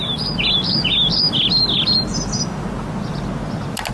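A songbird singing a quick series of rising and falling chirps that stops about two and a half seconds in, over a steady low outdoor background noise. A sharp click comes right at the end.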